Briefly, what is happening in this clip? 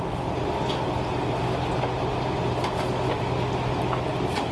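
Chicken pieces deep-frying in hot oil, a steady crackling sizzle with small pops and clicks scattered through it, over a steady low machine hum.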